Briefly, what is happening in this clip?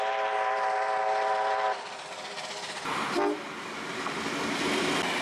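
Steam locomotive chime whistles sounding a series of blasts, each several notes at once.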